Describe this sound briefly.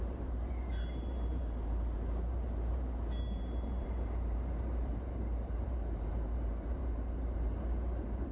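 E231-series electric commuter train running, heard from the cab as a steady low rumble. It opens with a short run of pitched beeps.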